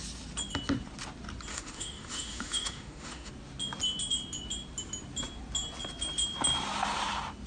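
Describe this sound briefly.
Cardboard pages and sliding tabs of a children's moving-parts board book handled by hand: soft taps, clicks and rubs, with a few brief swishes of pages being moved. A steady high tinkling like wind chimes goes on behind it.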